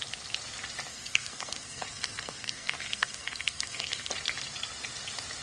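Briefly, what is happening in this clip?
Chicken spring rolls deep-frying in hot oil in an aluminium pot.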